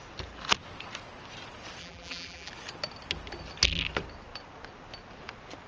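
Spinning reel being cranked and rod and tackle handled on a bass boat: scattered sharp clicks, a loud click about half a second in, and a heavier thump about three and a half seconds in.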